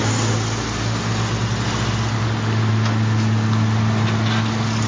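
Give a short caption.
Heavy diesel engines of a road paver and the dump truck feeding it running steadily, a constant low engine hum.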